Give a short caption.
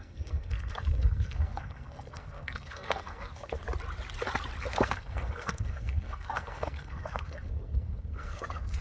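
Cane Corso dogs wading in shallow lake water, their legs and paws stirring it into irregular small splashes, sloshing and trickles, over a low steady rumble.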